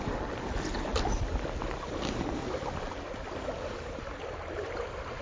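River current running steady and even, with a short sharp click right at the start and a couple of faint ticks soon after.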